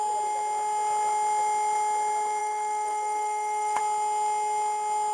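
Fire engine siren holding one steady high tone, with a single sharp pop about four seconds in.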